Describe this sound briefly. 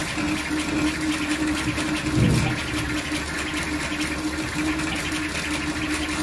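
Large toolchanger 3D printer printing at high speed: its motors and fans give a steady hum with a fluttering whine as the toolhead makes short, fast moves over a small part.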